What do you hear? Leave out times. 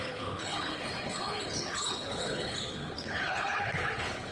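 Voices of spectators and players echoing in a gymnasium during a basketball game, with the ball bouncing on the hardwood court.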